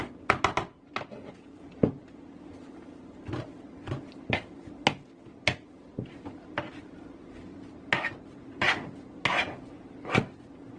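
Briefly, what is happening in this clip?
Metal potato masher mashing soft boiled potatoes in a bowl, knocking against the bowl in irregular clacks, well over a dozen strokes, as the potatoes are worked into a purée.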